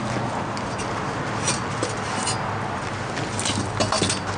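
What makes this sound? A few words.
cigarettes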